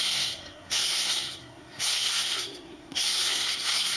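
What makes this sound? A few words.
trampoline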